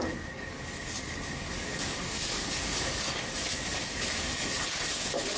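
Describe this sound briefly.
A spatula and a metal utensil stir thick tteokbokki sauce in a steel tray, scraping and clinking against the pan.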